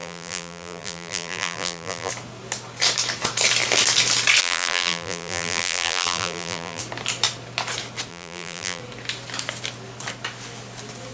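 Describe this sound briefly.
Paper stickers and sticker-album pages being handled: a run of short rustles, crinkles and scrapes.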